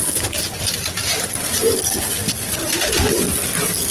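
Dry, gritty sand-cement crumbling in the hands and sifting through the fingers onto loose cement, a steady fine crackle of falling grains. Two short, low sounds cut across it, about two and three seconds in.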